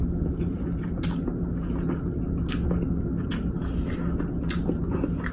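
Close-up mouth sounds of a person chewing cheese-covered Korean rice cakes (tteokbokki): soft, wet chewing with scattered short smacks and clicks about once a second.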